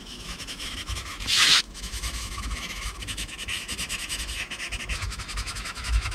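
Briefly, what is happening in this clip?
Coloured pencil scratching softly on paper as it colours in small areas over a dye-and-oil-pastel print, with a few short, louder strokes.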